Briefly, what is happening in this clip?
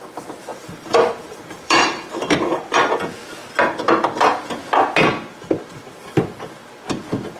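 A stiff dashboard trim panel being manhandled into place under a steering column.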